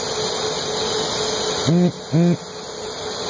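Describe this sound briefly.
Glassblowing lathe running with a steady mechanical hum, under the hiss of a lit hand torch.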